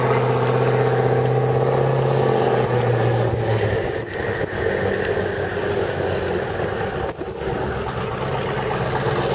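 Twin-turbo LS V8 engine of a Chevrolet Camaro running at steady low revs as the car cruises. About three and a half seconds in, the even hum gives way to a rougher, slightly quieter engine sound, which fades out at the end.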